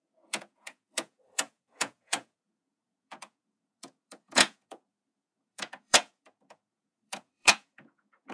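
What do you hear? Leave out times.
Small neodymium magnetic balls clicking sharply as they snap onto one another, layer on layer.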